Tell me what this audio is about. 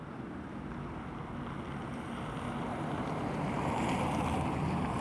Soundscapes > Urban
voice 14-11-2025 5 car
Car, CarInTampere, vehicle